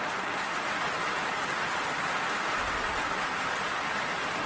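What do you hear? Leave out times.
Steady rain falling, with two brief swells where it gets a little louder and a couple of faint low thuds.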